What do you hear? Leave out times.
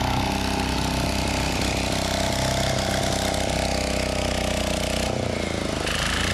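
Boat engine running loudly and steadily with a rapid pulsing beat.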